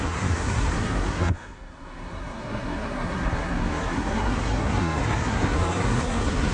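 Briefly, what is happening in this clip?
Wind buffeting the microphone of a pole-mounted camera carried along by a moving rider: a steady, rough rush with a heavy low rumble.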